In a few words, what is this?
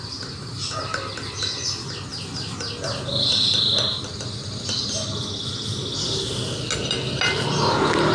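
birds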